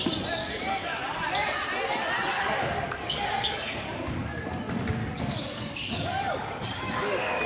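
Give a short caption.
Basketball game in a gymnasium: a basketball bouncing on the hardwood floor as players dribble, under indistinct calls and shouts from players and spectators.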